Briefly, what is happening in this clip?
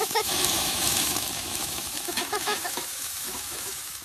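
Burgers and hot dogs sizzling on a charcoal grill: a steady, dense hiss of cooking fat.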